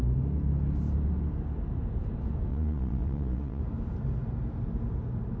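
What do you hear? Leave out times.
Road noise inside a moving car's cabin at expressway speed: a steady low rumble of tyres and engine.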